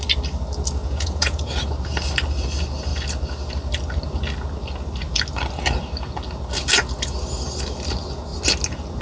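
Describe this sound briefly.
A person chewing a spoonful of vegetable soup close to the microphone, with soft wet mouth clicks.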